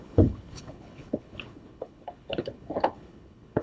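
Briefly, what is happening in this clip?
Upholstery-weight canvas fabric being shifted and smoothed by hand at a sewing machine, with the machine stopped: scattered soft rustles and a few light clicks.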